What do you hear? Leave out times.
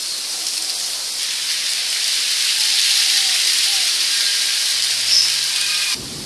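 Outdoor nature ambience.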